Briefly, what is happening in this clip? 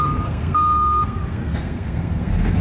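Mack front-loader garbage truck running.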